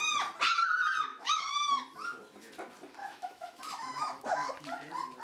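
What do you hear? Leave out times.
A litter of three-week-old puppies whining and yelping over each other in many short overlapping calls.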